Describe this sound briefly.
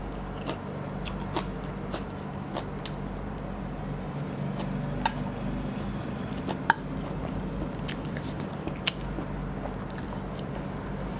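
Close-miked eating sounds: a person bites and chews shredded green papaya salad and raw lotus stem, making a run of sharp, wet crunches.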